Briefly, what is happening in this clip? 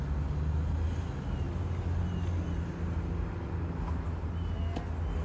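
Union Pacific diesel locomotive's engine running with a steady low drone as the locomotive moves past.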